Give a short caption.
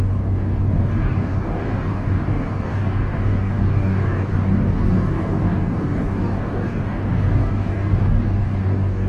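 Proton Inspira's 1.8-litre Mitsubishi 4B10 MIVEC inline-four with a Supercircuit aftermarket exhaust, heard from inside the cabin, running at a steady low-rev drone under way.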